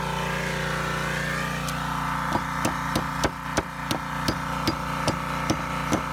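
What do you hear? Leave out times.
Hammer driving nails into a wooden fence board.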